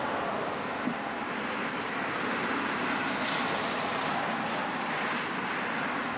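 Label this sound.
road traffic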